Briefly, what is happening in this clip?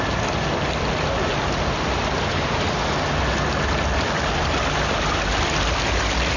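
Small fountain jet bubbling up and splashing into a pond.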